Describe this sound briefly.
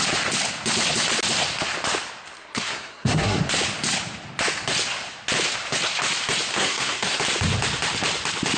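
Small-arms gunfire in a firefight.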